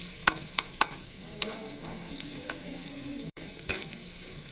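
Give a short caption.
Slotted metal spatula scraping and tapping against a nonstick pan while mashed potato and diced vegetables are stirred and sautéed in oil.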